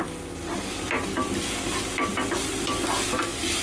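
Wooden spatula scraping and knocking against a frying pan as finely minced onion and carrot are stir-fried, about seven irregular strokes over a steady sizzle of oil. The sizzle grows fuller near the end.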